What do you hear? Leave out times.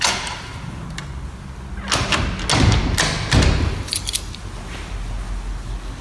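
Keys jingling on a key ring and a glass-paned door being pushed open and let go, a scatter of clicks and knocks.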